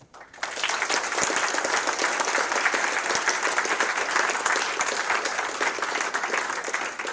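Audience applause, many people clapping at once; it starts about half a second in and tapers off near the end.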